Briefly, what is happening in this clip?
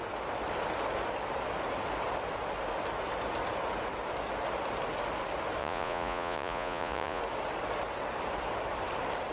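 Steady rain falling on tree leaves: an even, unbroken hiss.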